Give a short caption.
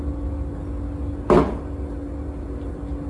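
A glass bowl set down on a granite countertop.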